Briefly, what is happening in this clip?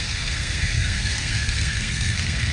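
Outdoor ambience: wind rumbling on the microphone under a steady hiss, with no club strike.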